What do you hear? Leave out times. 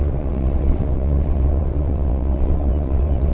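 Steady low rumble of a car's engine and tyres on the road, heard from inside the cabin at highway speed.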